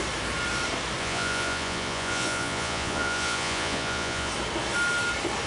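A vehicle's reversing alarm beeping, one high steady tone about once a second, over a steady rumble of jet engines across the airfield.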